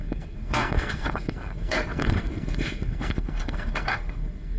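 Knocks, clicks and scrapes from handling a toaster's sheet-metal panel while a switch is pushed into its slot. They come in a cluster from about one to two and a half seconds in, with one more knock near four seconds.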